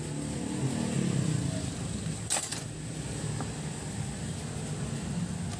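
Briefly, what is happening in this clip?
A motor vehicle engine running steadily.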